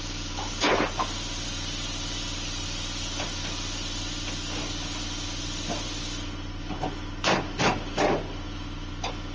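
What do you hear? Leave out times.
Plasma cutter cutting through the steel floor pan.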